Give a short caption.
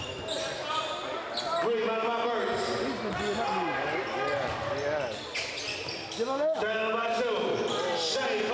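A basketball dribbled on a hardwood gym floor during live play, with players and spectators shouting and talking in the large gym.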